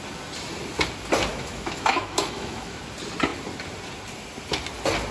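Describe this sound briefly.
Automatic rigid box making machine running: a steady mechanical background with repeated sharp clacks and knocks as its pusher arms and folding plates move, several coming in quick pairs.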